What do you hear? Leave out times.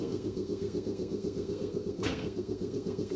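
Air compressor of a stationary Meitetsu 6800 series electric train running with a fast, even chugging that holds steady throughout.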